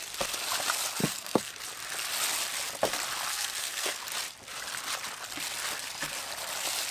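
Plastic-gloved hands kneading whole quail in a sticky marinade in a metal tray: the gloves crinkle and the wet sauce squishes steadily, with a few sharp clicks.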